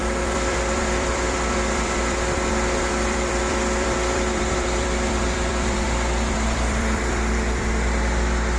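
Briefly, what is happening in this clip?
Heavy diesel engine running steadily with a deep rumble and a hum of several steady tones.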